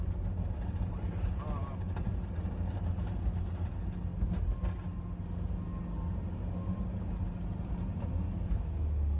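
Plow truck's engine running steadily, heard from inside the cab while the plow pushes snow, with scattered knocks. Three short beeps sound near the middle.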